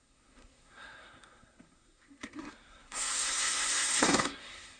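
Cordless drill-driver driving a screw: a faint brief whir about a second in, then a loud steady run of about a second and a half near the end that stops abruptly.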